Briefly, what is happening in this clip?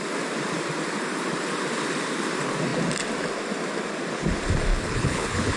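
Fast-flowing river rushing past as a steady wash of water.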